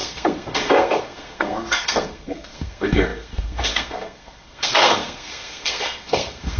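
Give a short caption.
Wooden boards handled and knocked on a workbench: scattered short knocks and clicks.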